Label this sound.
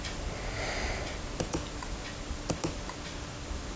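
computer mouse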